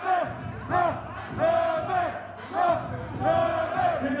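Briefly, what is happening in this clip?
Loud crowd of voices shouting and cheering, with a man calling out over a microphone.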